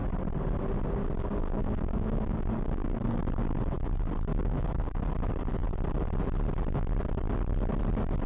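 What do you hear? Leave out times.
2017 Subaru BRZ's 2.0-litre flat-four engine pulling hard as the car accelerates to nearly 90 mph.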